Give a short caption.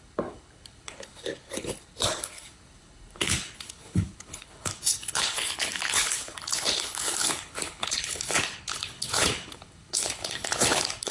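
Slime and clay being pressed, stretched and worked by hand, giving crackling, crinkling runs of small pops.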